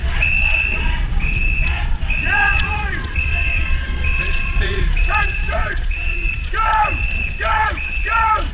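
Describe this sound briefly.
Rowing supporters shouting unintelligible calls while running alongside racing eights.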